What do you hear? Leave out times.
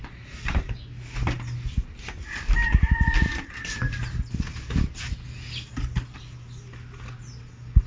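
Scattered knocks and steps on wooden deck boards.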